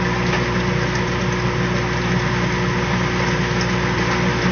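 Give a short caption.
Saltwater aquarium water pump running steadily: a constant motor hum under the rush and bubbling of circulating water.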